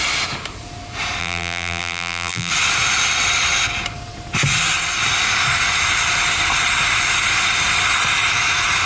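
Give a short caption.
Steady hiss from the brake booster behind the brake pedal, heard under the dashboard. It is the kind of hiss that can point to a faulty, leaking brake booster.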